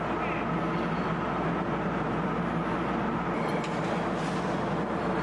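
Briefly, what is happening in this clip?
Steady, loud machinery drone.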